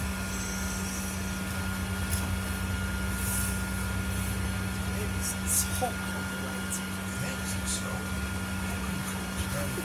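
Cabin noise on the upper deck of a moving double-decker bus: a steady low drone and road rumble with a thin constant whine, and light rattles from the bodywork now and then.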